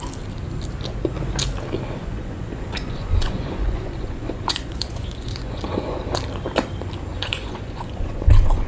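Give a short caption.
A person eating a curried chicken leg piece: bites, chewing and wet mouth sounds with many irregular sharp clicks.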